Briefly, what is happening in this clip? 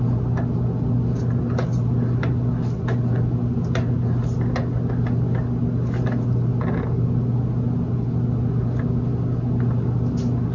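Steady low electrical hum, with scattered faint clicks and taps from a piping bag and a cake turntable being handled as frosting is piped.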